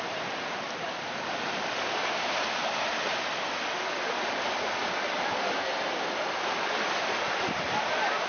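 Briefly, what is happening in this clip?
Ocean surf breaking and washing up a sandy beach: a steady rushing that swells and eases slightly.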